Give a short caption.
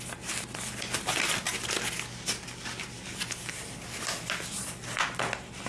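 Paper banknotes, a stack of US twenties and fifties, handled and counted one bill at a time: the crisp paper crinkles and snaps in irregular flurries, with short quieter pauses between them.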